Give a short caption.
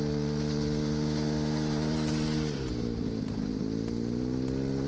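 Regulmoto Seven Medalist 150E pit bike's single-cylinder four-stroke engine running at steady, high revs while riding over snow.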